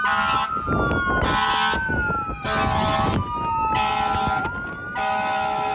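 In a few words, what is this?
fire engine siren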